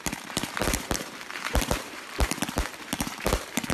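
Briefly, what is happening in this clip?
Aerial firework shells bursting in quick succession.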